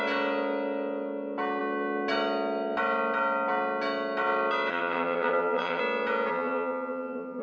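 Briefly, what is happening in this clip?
A peal of five church bells played from a hand keyboard in the belfry, heard close up.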